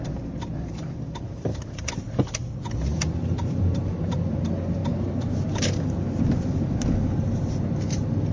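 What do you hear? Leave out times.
Inside a car's cabin, the engine and tyres run with a steady low hum as the car drives slowly along a city street.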